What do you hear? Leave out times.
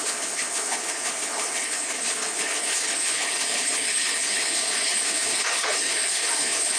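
Steady running noise of a double-deck push-pull passenger train heard inside its driving cab.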